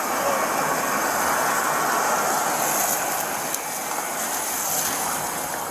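Steady noise of an idling police SUV, its engine and air-conditioning running, heard up close.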